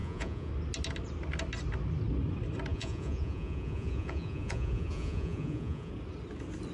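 A few sharp clicks from a hand tool working the stainless screws that fasten a boat's toerail, scattered over a low steady rumble.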